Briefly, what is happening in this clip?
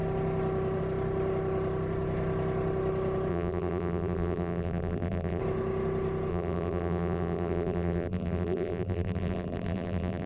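Kubota B2650 tractor's three-cylinder diesel engine running steadily, heard from the cab.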